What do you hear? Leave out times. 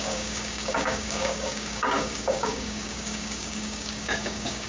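Ginger-garlic paste, cumin seeds and dry red chilies sizzling in hot oil in a frying pan, the sizzle slowly fading.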